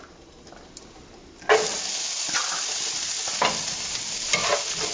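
Chopped onions dropped into hot sesame oil in a frying pan, starting a sudden, loud, steady sizzle about one and a half seconds in, with a few scrapes against the pan.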